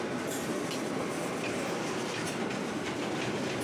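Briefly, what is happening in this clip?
Double-stack intermodal well cars rolling slowly past, a steady rumble of steel wheels on rail with wheels clicking over the rail joints, swelling a little as heavier cars go by.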